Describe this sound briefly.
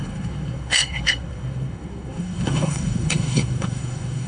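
Irregular sharp clinks and taps of a plate and utensils against a clay mortar as raw shrimp, tomatoes and chopped culantro are tipped and scraped in, over a low steady hum.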